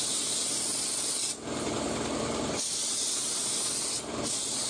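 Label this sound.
spray gun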